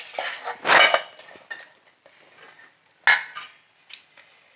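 Flour-coated corn kernels tipped and scraped into a stainless steel mesh strainer, with metal clattering in the first second or so. This is followed by one sharp metal clink a little after three seconds as the strainer is lifted to sift off the loose flour.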